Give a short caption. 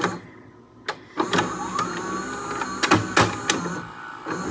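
Philips SV2000 VCR with a Funai mechanism taking in and threading a tape after power-on.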